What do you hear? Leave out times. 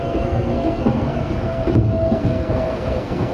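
Eidan 8000 series commuter train running, heard from inside the car.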